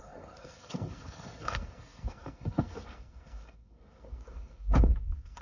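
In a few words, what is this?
car door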